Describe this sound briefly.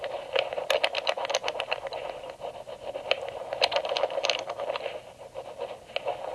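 Amplified scratching and scraping of a lock pick working the rotors of an EVVA MCS magnetic lock, coming in uneven bursts with a few sharper clicks.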